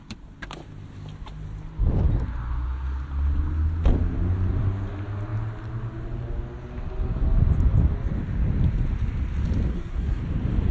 Soundscapes > Urban
AMBRest Waffle House Friday Morning, line cook, patrons talking, waitress, food prep QCF Cincinnati Ohio iPhone SE2 with Senheisser Ambeo
My wife's water broke and she wanted waffles before we headed to the hospital ... so I took a microphone with me. Ambiance of a Waffle House on a Friday morning, 08.23.2021